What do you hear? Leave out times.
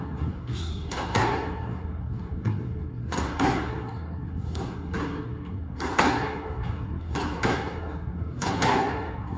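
Squash ball hit back and forth in a rally.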